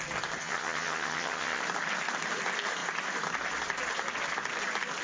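Crowd of spectators applauding, a dense, steady clapping.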